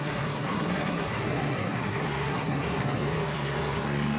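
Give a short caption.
Small vintage tractor engine running steadily under load while pulling an implement through the soil.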